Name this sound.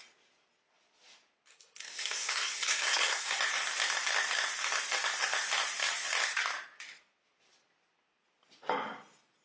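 paint can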